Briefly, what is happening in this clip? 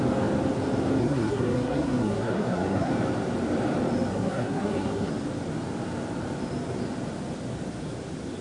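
A low, steady rumble of distant engine noise that slowly fades.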